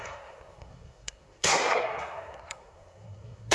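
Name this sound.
pistol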